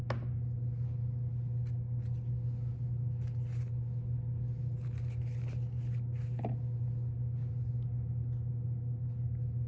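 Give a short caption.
A steady low hum with a fainter steady tone above it throughout.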